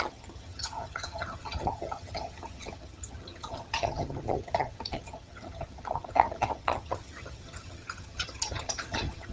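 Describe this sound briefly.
Working cocker spaniel eating dry kibble from a bowl: faint, irregular crunching and chewing with small clicks.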